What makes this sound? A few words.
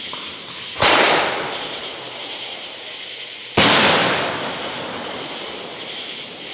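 fireworks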